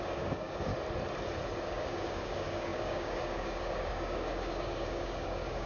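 Steady low drone of boat engines under a haze of water and wind noise, with a couple of light knocks about half a second in.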